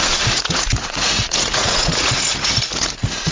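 Clear plastic bag of LEGO parts crinkling as it is torn open, with small plastic bricks clattering and spilling out onto a wooden tabletop.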